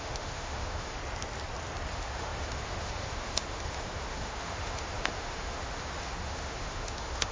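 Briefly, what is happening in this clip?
Open wood campfire crackling, a steady hiss with scattered sharp pops, over a low steady rumble.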